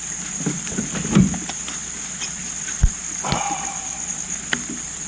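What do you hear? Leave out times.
Steady high-pitched insect chirring in the background, with a few scattered light clicks and knocks.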